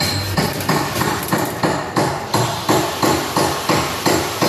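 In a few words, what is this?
hammer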